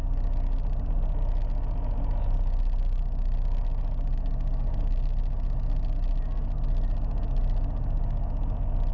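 Sea-Doo GTI 130 jet ski's three-cylinder four-stroke Rotax engine idling, with a steady low rumble that does not rev up or down. Three short high beeps sound near the end.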